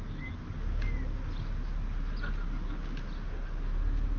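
Outdoor ambience: a steady low wind rumble on the microphone, with scattered short bird chirps and two sharper chirps near the end.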